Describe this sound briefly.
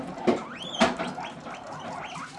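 Several guinea pigs squeaking over and over in short, quick calls as they crowd together to eat.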